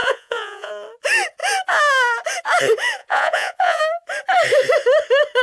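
A performer's high-pitched wailing and sobbing: a run of short cries that rise and fall in pitch, one after another.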